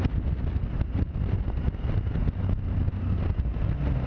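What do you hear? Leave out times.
Steady low wind rush and road noise from a Honda Varadero V-twin motorcycle riding at speed.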